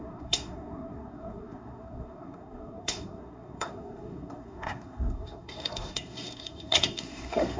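Hands working with the sensor wiring on an exercise bike: scattered light clicks and ticks, with a quicker cluster of clicks and rattles in the last couple of seconds.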